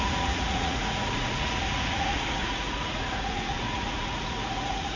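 Japanese ambulance's two-tone hi-lo siren, switching back and forth between two fixed pitches and fading slightly, over a steady hiss of rain and street noise.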